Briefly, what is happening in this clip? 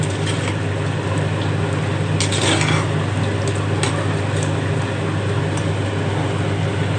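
A long metal ladle stirring chicken and gravy in a large aluminium pot, scraping and clinking against the pot's sides at irregular moments, over a steady low hum.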